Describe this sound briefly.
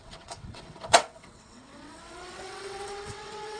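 Sharp clicks and knocks of wires and parts being handled.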